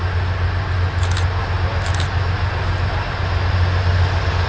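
Steady low drone of two LHS ST40 diesel locomotives approaching from a distance with an ore train. Two brief high chirps sound about one and two seconds in.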